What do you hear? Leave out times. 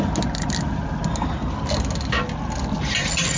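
Spinning reel under heavy load from a hooked bluefin tuna: the drag ticks and rasps in irregular bursts as the fish takes line, and the handle is cranked, with a low steady rumble underneath.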